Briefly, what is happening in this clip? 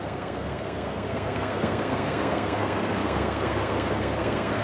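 Pardo motor yacht's engines droning as it runs past at speed, over the rush of its wake and waves, with wind buffeting the microphone.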